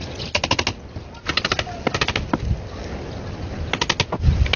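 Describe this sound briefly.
Hammer driving nails into a marine plywood drawer box, in bursts of rapid strikes separated by pauses, with lighter knocks of the plywood panels being handled.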